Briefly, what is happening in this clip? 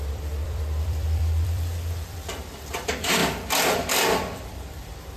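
Work noise at an HVAC condenser unit.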